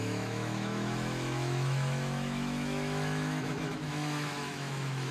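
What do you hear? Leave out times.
Stock 4.8-litre LS V8 of a Chevrolet Silverado pickup running on a chassis dyno, its note wavering up and down in pitch.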